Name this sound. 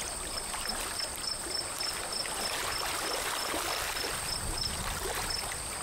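boat in water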